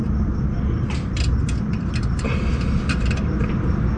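Small metallic clicks and ticks of a steel cotter pin being worked through a ball-joint stud and castle nut, in two short clusters, over a steady low rumble.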